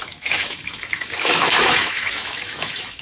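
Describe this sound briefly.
Water poured from a plastic jug over bare feet, splashing into a plastic basin of water.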